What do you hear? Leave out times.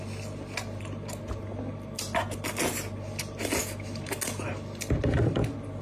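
Close-up mouth sounds of eating steamed sheep's head: wet chewing and sucking with sharp clicks and smacks, and meat being torn off the head by hand.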